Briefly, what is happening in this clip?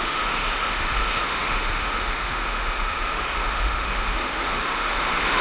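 Surf breaking and washing up over the sand, with wind rumbling steadily on the microphone.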